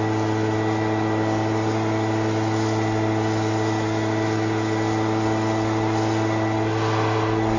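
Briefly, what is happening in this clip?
Wild Badger backpack leaf blower's two-stroke engine running steadily at a constant pitch while blowing leaves.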